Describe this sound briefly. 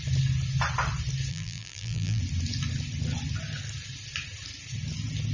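Chilli-coated boiled eggs frying in a little hot oil in a kadhai.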